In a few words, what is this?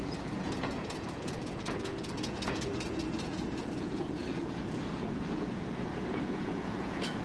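train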